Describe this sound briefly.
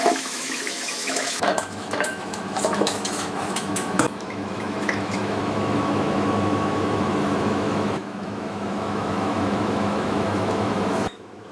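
Kitchen tap running and splashing onto chicken in a metal colander over a glass bowl, with clinks and knocks of dishes and pots. The sound changes abruptly several times.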